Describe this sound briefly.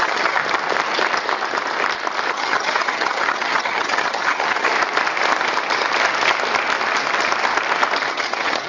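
Audience applauding steadily as the performers take the stage.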